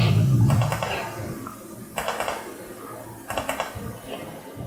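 Soft clicks of the push buttons on a Defenderr Fenix S wireless tattoo pen being pressed to switch its memory-mode voltage presets. There are short runs of clicks about a second in, at two seconds and at three and a half seconds, with a faint low hum in the first second and a half.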